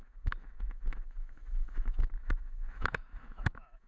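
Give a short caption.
Handling noise from a GoPro camera being picked up and moved: many irregular sharp knocks and rubs over a low rumble.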